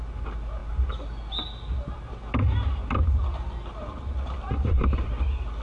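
Roller derby rink noise: a steady low rumble with faint voices, broken by three sharp thumps, two close together around the middle and one near the end.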